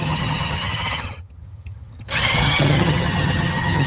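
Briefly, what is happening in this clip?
Corded jigsaw cutting a 4-inch round hole through asphalt roof shingles: a motor whine over the rough rasp of the blade, in three stretches with short silent breaks between, the whine rising as the motor spins up at each start.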